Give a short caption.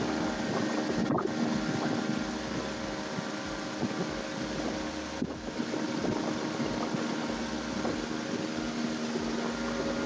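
Tour boat's motor running steadily, a constant hum with a few short knocks scattered through it.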